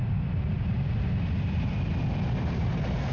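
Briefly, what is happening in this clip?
Boeing 787-8 jet engines at takeoff thrust as the airliner climbs away.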